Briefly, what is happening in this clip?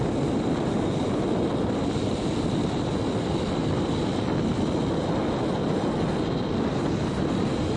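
Loud, steady rush of wind over the microphone mixed with the drone of a motorbike's engine while riding along a road.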